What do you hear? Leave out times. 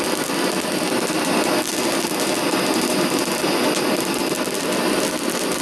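Gas plumber's blowtorch burning steadily, a continuous hiss of the flame, with frequent small crackles throughout as the flame is played over a red pepper's skin to char it.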